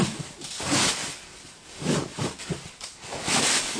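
Fabric rustling as a large stuffed storage sack holding a down sleeping bag is handled and lifted, in a few short, separate swishes.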